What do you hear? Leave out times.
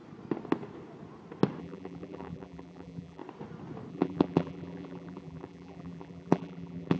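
Aerial fireworks shells bursting as sharp bangs.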